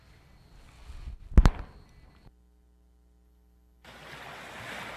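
A loud sharp thump about one and a half seconds in, then a moment of dead silence, then from about four seconds in the steady wash of ocean surf as waves break.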